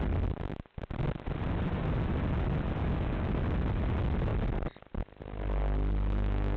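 FPV racing quadcopter's motors buzzing loudly, the sound dropping away sharply twice, about a second in and again about five seconds in, then picking back up.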